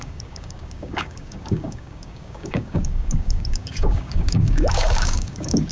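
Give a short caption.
Water splashing against a boat hull, with scattered knocks.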